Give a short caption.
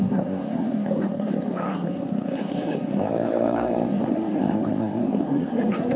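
Motorcycle engine running while riding in city traffic. Its pitch rises and falls several times as it speeds up and slows.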